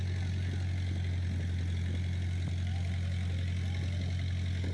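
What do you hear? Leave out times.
A fishing boat's engine running steadily at a constant low pitch, with no change in speed.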